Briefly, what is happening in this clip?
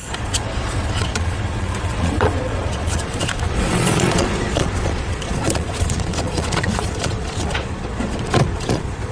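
Irregular clicks, taps and knocks of hands working on a car's steering column: wiring connectors and plastic column trim being handled and fitted around the ignition lock cylinder.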